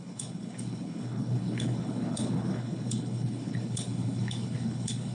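Computer mouse clicking: about a dozen short, sharp clicks at irregular intervals as moves are played on an on-screen chess board, over a faint steady low hum.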